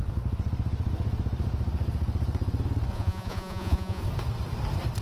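A small engine running steadily with a rapid low chug.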